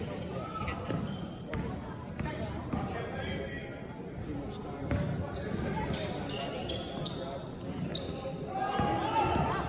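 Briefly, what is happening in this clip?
Basketballs bouncing on a hardwood gym floor during a game, with spectators' voices and shouts throughout, all echoing in a large gymnasium.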